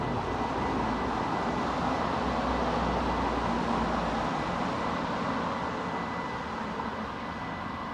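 Train noise at a railway station: a steady rushing rumble with a faint high whine running through it, slowly fading.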